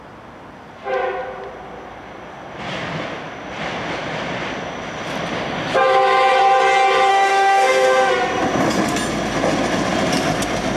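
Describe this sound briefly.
Freight train's locomotive air horn sounding several blasts as it nears the crossing.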